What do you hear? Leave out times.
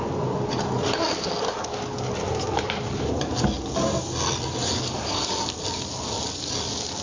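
Dust collector switched on and running steadily, its flexible hose vacuuming wood chips and sawdust off a concrete floor, with a constant hum and a crackling rattle of chips being sucked up.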